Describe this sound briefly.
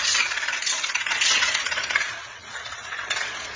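A long domino chain of standing playing cards toppling one after another on a tile floor.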